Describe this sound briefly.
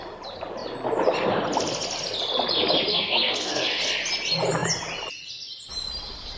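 Many small birds chirping and singing, short overlapping calls.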